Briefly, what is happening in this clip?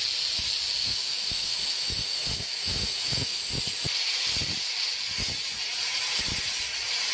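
Angle grinder running with its disc ground against a steel part of an old hand drill, a steady high hiss, heard turned down low.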